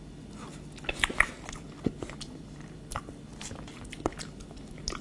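A person eating ice cream off a metal spoon: faint mouth sounds with a few soft clicks.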